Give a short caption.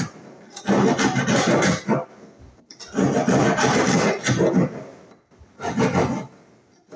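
Hand keyhole saw cutting into a wooden wall board. It goes in five bouts of quick back-and-forth strokes, with short pauses between them; the fourth bout is the shortest.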